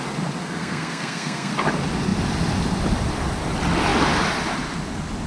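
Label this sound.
sea waves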